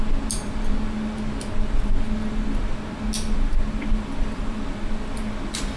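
Hands fitting small parts into the ES121 electric screwdriver: low rumbling handling noise with several sharp clicks spread through it, two close together near the end, as the motor's cable plug is worked into its socket on the board. A steady low hum runs underneath.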